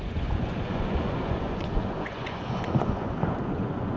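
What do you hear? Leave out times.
Ocean surf breaking and washing up the shore.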